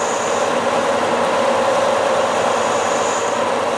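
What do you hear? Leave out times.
Belt grinder running with a wooden knife handle pressed against its sanding belt, shaping the handle.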